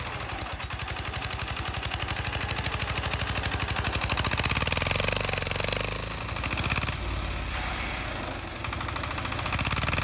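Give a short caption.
Homemade mini tractor's engine chugging under load through an open upright exhaust as it pulls a trolley heavy with sacks, a fast, even run of knocks from the firing strokes.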